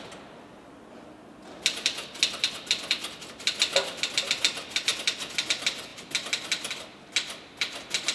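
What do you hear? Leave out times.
Fast typing on a keyboard: long runs of rapid key clicks broken by a few short pauses.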